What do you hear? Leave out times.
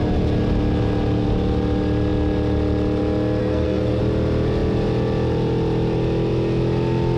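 Very loud in-car sound of an ACT Late Model stock car's V8 at racing speed.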